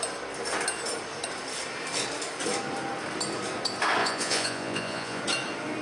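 Metal spoon clinking and scraping against a ceramic soup bowl as soup is eaten, with scattered dish and cutlery clinks throughout.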